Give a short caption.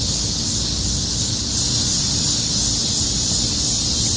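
Cicadas buzzing: a steady, unbroken high-pitched drone, over a low rumble and a faint steady hum.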